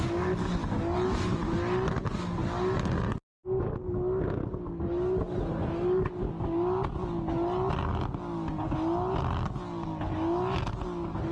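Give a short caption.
Loud car engine running hard.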